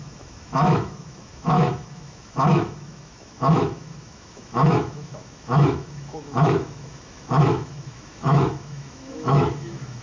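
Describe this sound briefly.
Male African lion roaring a full bout.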